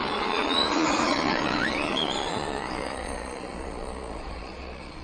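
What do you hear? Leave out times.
Radio-controlled trucks running on a dirt track.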